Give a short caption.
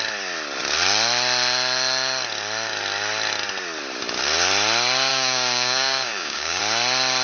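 Husqvarna two-stroke chainsaw ripping a pine log lengthwise into boards, running loud and steady throughout.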